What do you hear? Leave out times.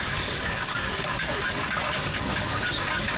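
An egg omelette sizzling as it fries in oil in a small pan over a gas flame. A metal spatula scrapes and taps against the pan in many short clicks over the steady sizzle.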